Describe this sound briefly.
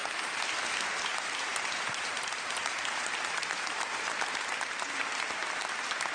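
Large audience applauding steadily, a dense mass of hand claps.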